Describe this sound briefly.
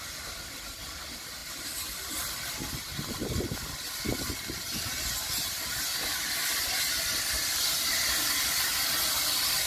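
Polish PKP Class TKp (Śląsk) 0-8-0T steam tank locomotive arriving at a platform, its steam hiss building and growing louder as it draws alongside.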